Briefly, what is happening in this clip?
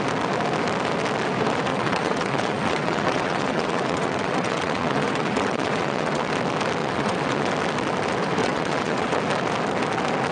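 A mass discharge of rocket fireworks (voladores) bursting overhead without pause, the countless bangs merging into one dense, continuous crackle that stays loud throughout.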